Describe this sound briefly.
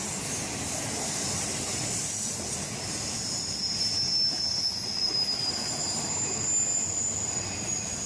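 Double-stack container well cars of a freight train rolling past on a curve: a steady rumble of wheels on rail.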